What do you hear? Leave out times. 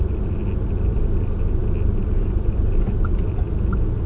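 Steady low engine and road rumble of a car driving, as picked up by a dash camera.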